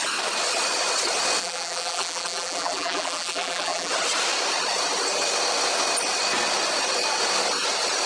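Steady forging-shop machinery din with a hiss, broken by a few faint knocks, the plainest a little under three and a half seconds in.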